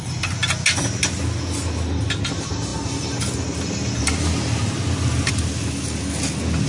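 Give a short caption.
A thin metal rod clinking and scraping against the burner of a used-oil stove as it is stirred.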